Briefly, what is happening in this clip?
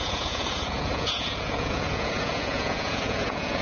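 Homemade engine-driven circular sawmill running, its large blade ripping lengthwise through a mahogany log: a steady engine drone under the hiss of the blade in the wood. The cutting sound shifts a few times as the cut goes on.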